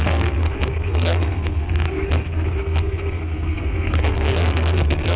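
A steady low rumble and rattle picked up by a camera mounted on a mountain bike's front end as the bike rolls over a dirt trail, with frequent sharp clicks and knocks from bumps.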